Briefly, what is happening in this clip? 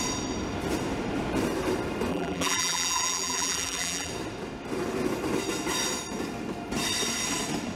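ICE high-speed train rolling slowly past the platform, its wheels squealing on and off in high tones over the steady rumble and hum of the train.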